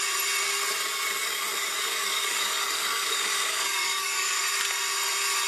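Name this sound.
power tools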